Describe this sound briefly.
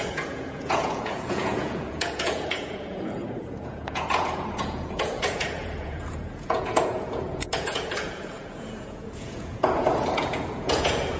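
Wrenches clicking and clinking on bolts and the steel casing of a train equipment unit, over indistinct voices.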